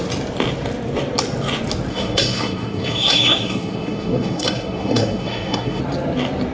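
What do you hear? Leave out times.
Close-up chewing and wet mouth clicks of a person eating fried fish, with a few sharper taps.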